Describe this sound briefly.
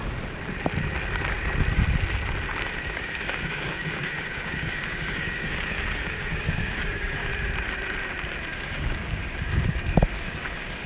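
Wind buffeting the microphone over the rumble of an electric longboard's all-terrain wheels rolling down a gravel track.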